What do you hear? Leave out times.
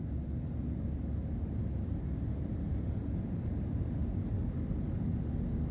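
Jet airliner cabin noise during the climb after takeoff: the steady low roar of the engines and airflow over the wing. A hum rises out of the roar at times.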